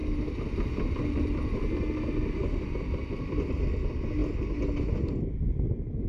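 Caterpillar D7E diesel-electric bulldozer running close by as it grades soil: a steady, loud low rumble with a faint intermittent whine over it. About five seconds in the higher hiss cuts off abruptly, leaving only the low rumble.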